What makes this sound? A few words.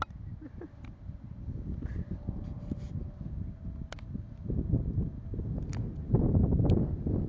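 wind noise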